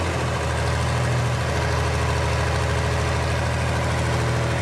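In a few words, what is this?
diesel engine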